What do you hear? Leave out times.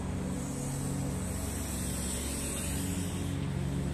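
City street traffic: a steady drone of vehicle engines.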